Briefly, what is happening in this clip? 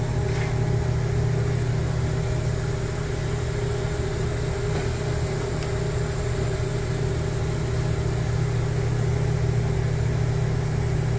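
Steady low hum and hiss of machine-shop equipment, unchanging throughout.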